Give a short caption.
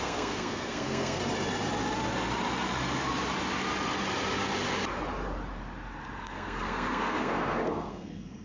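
Sirens on fire service vehicles wailing, several at once, their long rising and falling sweeps overlapping as the vehicles pass.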